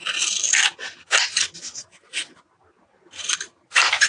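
Scissors cutting through a paper print: one longer cut in the first second, then a quick run of short snips, a pause, and more snips near the end, the last one the loudest.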